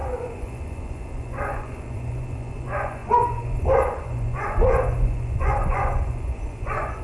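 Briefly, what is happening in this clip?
A dog barking repeatedly, about eight short barks at irregular intervals. A steady low rumble runs underneath.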